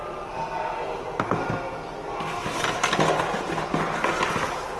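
Packaging being handled: a couple of sharp clicks about one and a half seconds in, then a dense crinkling rustle full of small crackles for about two and a half seconds as an item is pulled from the wrapping.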